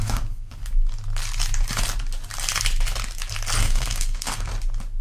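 Foil wrapper of a Magic: The Gathering play booster pack crinkling and tearing as it is pulled open by hand, with dense crackling from about a second in until near the end. A light tap at the very start as a stack of cards is set down.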